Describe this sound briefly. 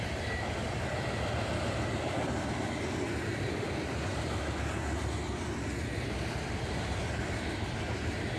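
Loaded coal hopper cars of a freight train rolling past close by, their steel wheels running over the rails in a loud, steady rumble.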